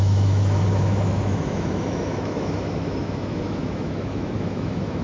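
Truck engine and road noise heard from inside the cab while driving. The engine's low drone eases off about a second in, with a high whine falling in pitch, then a steady road rumble.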